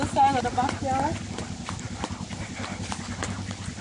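Footsteps on grass and gravel while walking, with a short wavering voice, without clear words, in the first second or so.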